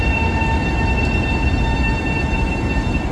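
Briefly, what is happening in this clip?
Long Island Rail Road electric train's motor whine over a steady low rumble.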